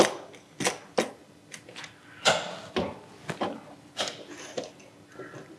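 Sharp metal clicks and knocks of locking C-clamps being adjusted and set on stainless steel sheet and bench, about eight separate knocks with short gaps between them.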